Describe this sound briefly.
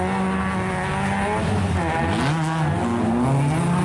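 Several small hatchback race cars racing on a mixed dirt-and-tarmac circuit, their engines revving hard. The overlapping engine notes keep rising and falling in pitch as the cars accelerate, shift and brake for the corners.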